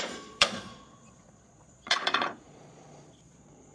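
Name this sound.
hammer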